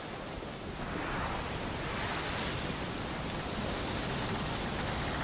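A steady rushing noise that swells about two seconds in and then holds.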